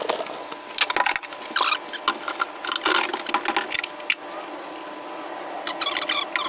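Clusters of clicks, knocks and light rattles as an aluminium motorcycle top box is set onto a rear rack and its lid and fittings are handled.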